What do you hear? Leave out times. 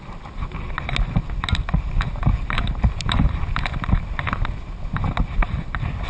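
Knocking and rattling of a GoPro strapped to a Doberman's back as the dog walks over bare rock, with its footfalls and harness jostling.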